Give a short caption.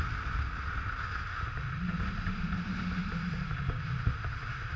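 Wind rushing over the microphone while skiing downhill, with the steady hiss of skis sliding over packed snow.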